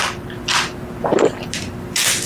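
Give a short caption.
The hard, brittle shell of a granadilla (sweet passion fruit) cracking and breaking apart in the fingers, in clusters of sharp crackles and crunches.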